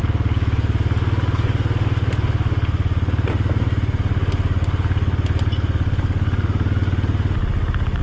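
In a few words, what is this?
ATV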